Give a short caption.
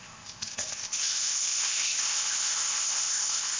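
Ribeye steak searing in a hot cast-iron skillet.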